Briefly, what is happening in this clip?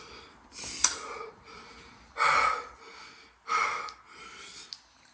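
A person gasping and breathing hard through an open mouth against the burn of a super-hot Reaper-pepper chicken tender: a string of short, separate gasps and sharp exhales.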